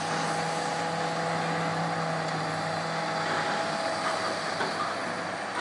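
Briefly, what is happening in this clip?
Scrap-handling excavator with a grapple working.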